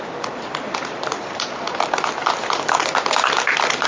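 A small audience clapping: a few scattered claps about a second in, thickening into light applause toward the end.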